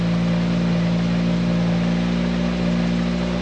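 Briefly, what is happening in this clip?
Turbocharged 1.6-litre four-cylinder engine of a B13 Nissan Sentra idling on its first start-up after a transmission swap.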